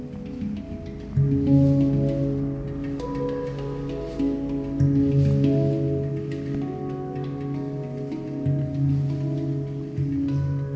Býčí skála (a cave), Czech Republic - Handpan improvisation
The cave is rarely available for visitors as rare species of animals are living there.
Binaural recording using Soundman OKM II Classic microphones, OKM preamp and Sony DAT recorder.
1 November, 18:30